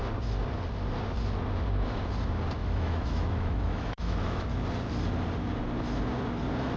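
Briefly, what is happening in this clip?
Car on the move on an open road: steady tyre and wind noise with a deep rumble.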